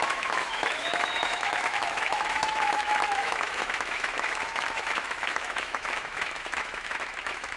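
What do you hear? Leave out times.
Theatre audience applauding.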